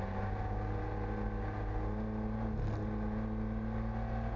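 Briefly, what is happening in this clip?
Race car engine heard from inside the cockpit, pulling hard with its pitch climbing and dropping back at shifts and braking.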